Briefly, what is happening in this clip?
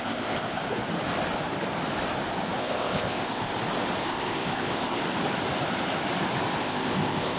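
River water rushing over a shallow riffle of white water.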